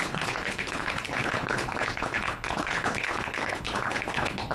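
Audience applauding, many hands clapping in a dense patter that thins out near the end.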